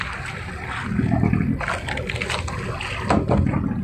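Wind buffeting the microphone and water rushing along the hull and outrigger of a jukung outrigger canoe under way, swelling twice.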